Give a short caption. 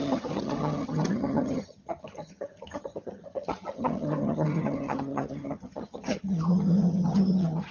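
Hens clucking in a run of wavering calls.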